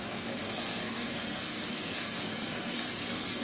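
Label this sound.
jet engine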